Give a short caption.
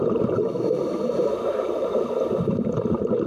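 Scuba divers' exhaled air bubbling out of their regulators, heard underwater: a steady bubbling and gurgling.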